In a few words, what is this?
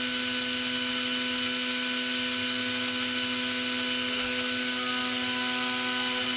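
CNC mill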